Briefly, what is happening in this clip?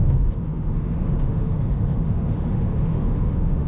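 A Mazda 5's 2.0-litre four-cylinder petrol engine heard from inside the cabin over tyre and road noise.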